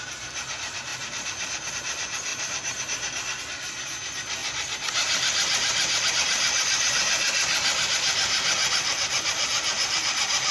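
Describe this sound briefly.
RC rock crawler's electric motor and geared drivetrain whirring steadily as it crawls up a steep wooden pallet ramp, louder in places with the throttle.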